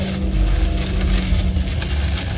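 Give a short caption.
A steady low engine hum with wind rumbling on the microphone, and faint crinkling of a plastic bag being shaken and twisted shut.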